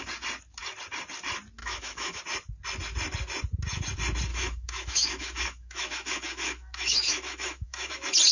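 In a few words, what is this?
hand file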